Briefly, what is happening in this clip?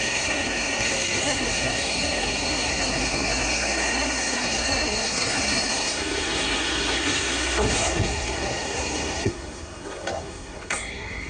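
Narrow-gauge steam locomotive JŽ 73 019 and its coaches running past close by.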